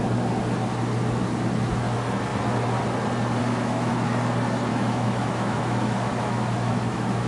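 A steady low hum with a faint even hiss behind it, unchanging throughout.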